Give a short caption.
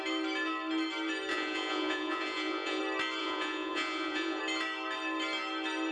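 Full peal of five bronze church bells from the Rincker foundry, tuned e'' g'' a'' c''' d''', swinging and ringing together with their strikes continuously overlapping.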